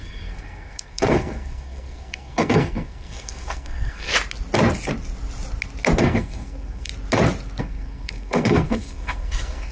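Audi A6 C5 central door locks clunking as the newly programmed key remote locks and unlocks the car: a series of about six sharp clunks, one every second or two, showing the remote now works.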